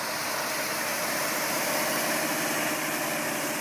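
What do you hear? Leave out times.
Deutz-Fahr Agrotron TTV 610 tractor's six-cylinder diesel working steadily under load, driving a Celli rotary tiller through dry stubble and soil.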